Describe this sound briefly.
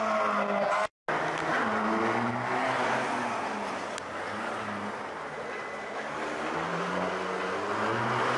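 Rally car engines revving hard through a tight corner, their pitch climbing and falling again and again as the drivers work the throttle.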